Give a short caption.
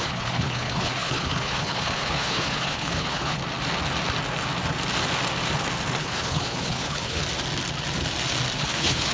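Rain pelting a moving vehicle in a storm, over the low steady hum of the engine and road noise.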